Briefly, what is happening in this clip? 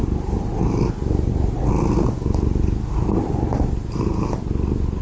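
Tabby cat purring softly while being stroked on the head, its low purr swelling and easing with each breath.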